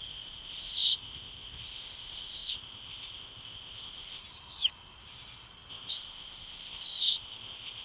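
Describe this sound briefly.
Steady high-pitched insect drone.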